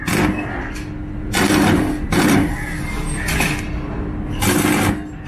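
Stick (arc) welding: a series of short crackling bursts, each about half a second, as the electrode tacks the wire mesh of a bird cage panel to its steel frame, with a steady low hum underneath.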